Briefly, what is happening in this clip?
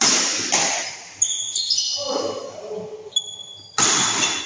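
Badminton rally.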